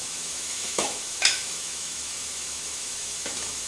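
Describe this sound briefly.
Diced potatoes frying in oil in a metal kadai: a steady sizzle.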